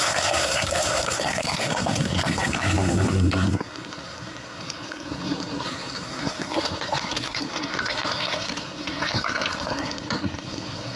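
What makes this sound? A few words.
spoon scraping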